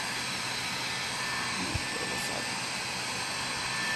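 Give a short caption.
Steady whooshing hiss of an electric blower-type appliance running, with a faint steady hum under it.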